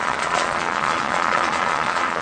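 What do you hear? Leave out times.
Coated chicken pieces frying in hot oil: a steady sizzle full of fine crackles.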